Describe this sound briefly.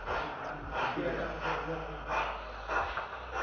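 Sound decoders of two HM7000-fitted model steam locomotives, an LNER A2 and a Battle of Britain class, running together in a consist.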